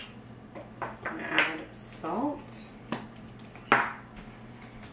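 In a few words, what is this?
spoon and bowl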